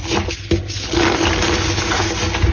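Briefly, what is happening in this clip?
Close-miked crunching and chewing of pink gym chalk: irregular dry crunches and crackles, with a faint steady hum underneath.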